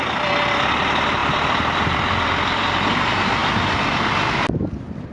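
Refrigerated lorry running close by: a steady diesel drone with a low hum underneath, which cuts off suddenly near the end.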